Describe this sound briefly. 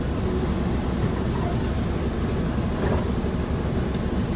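Diesel engine of a 2008 New Flyer city bus running under way, heard from inside the passenger cabin.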